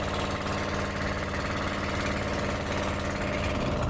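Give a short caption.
Outrigger fishing boat's engine running steadily at a constant pace.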